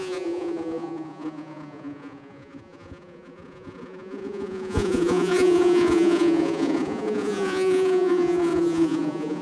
Scarborough UK - Scarborough Road Races 2017 ...
Cock o'the North Road Races ... Oliver's Mount ... Solo |Open practice ... red-flagged session ... ...
24 June 2017, ~11:00